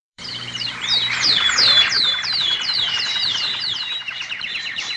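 Birds chirping: a quick, busy run of short chirps, each sweeping down in pitch, several a second, starting a moment in after a brief silence.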